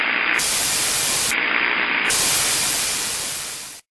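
Analogue television static: a steady hiss of white noise whose tone changes twice, turning duller for a moment, before it cuts off suddenly about four seconds in.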